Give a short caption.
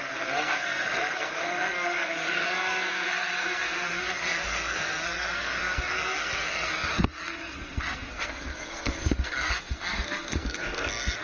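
Small 115cc racing motorcycle engine at high revs, its pitch repeatedly climbing and dropping with throttle and gear changes, heard from on the bike. Wind buffets the microphone at speed.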